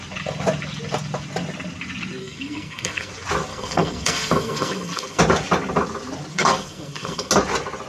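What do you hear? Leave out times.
Metal ladle stirring pork curry in a metal kadai.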